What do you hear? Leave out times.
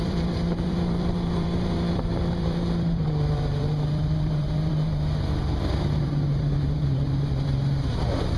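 Motorboat engine running at a steady speed while towing a water-skier, over a rush of wake water and wind.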